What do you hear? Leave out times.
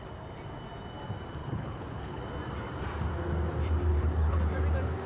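City tram passing close by on street rails.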